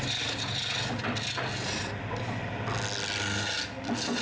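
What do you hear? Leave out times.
Turning chisel cutting a wooden table-leg spindle spinning on a wood lathe: a run of short scraping cuts, one after another with brief pauses, over the lathe's steady low motor hum.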